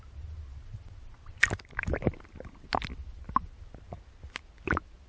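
Water heard through a GoPro's underwater housing as the swimmer goes from the surface to below it: a low muffled rumble, with splashy bursts and sharp clicks and knocks scattered between about one and a half and four and a half seconds in.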